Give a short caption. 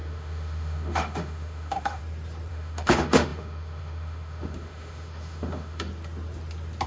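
Stir-frying in a frying pan on a gas hob.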